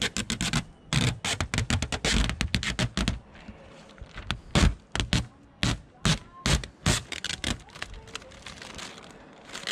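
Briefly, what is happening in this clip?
Protective plastic film being peeled off a new clear acrylic sailboat hatch lens: a quick run of sharp crackles and snaps.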